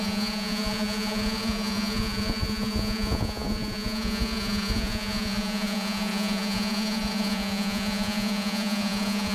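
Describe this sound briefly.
3DR Iris+ quadcopter's four electric motors and propellers humming steadily, heard close up from the camera on the drone as it lifts off and hovers, with a thin high whine above the hum.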